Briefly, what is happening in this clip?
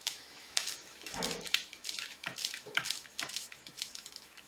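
Screwdriver turning Torx screws into the metal body of a SIKA P40.2 hand test pump: scattered small clicks and scrapes.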